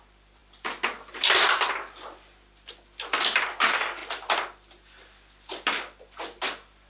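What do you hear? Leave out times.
Table football in play: quick, irregular clusters of knocks and clacks from the ball being struck by the figures on the rods and bouncing off the table.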